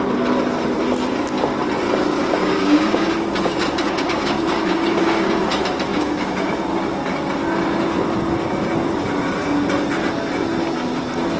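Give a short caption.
Footsteps of a procession walking along a paved street, with a slow-moving van's engine running beneath them.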